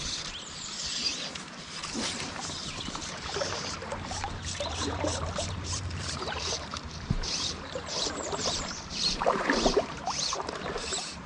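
Fly line being stripped in through the rod guides in quick short pulls, a rapid run of soft swishes, over faint lapping river water.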